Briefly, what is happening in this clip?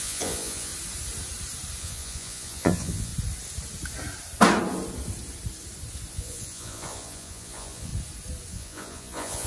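Oiled, chopped squash, zucchini and tomatoes sizzling steadily after being tipped into a preheated steel grill pan over high gas heat.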